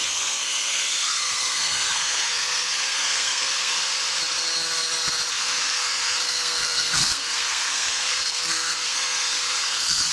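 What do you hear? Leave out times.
Small electric saw with a spinning cutting disc cutting through the roof of a BMW coupe scale model: a continuous grinding noise over a steady motor hum, with a few brief knocks.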